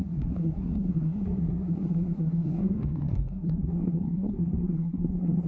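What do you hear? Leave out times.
Riding noise from a mountain bike in motion: steady wind rumble on the camera microphone and the tyres running over pavement, with scattered small clicks and rattles over bumps.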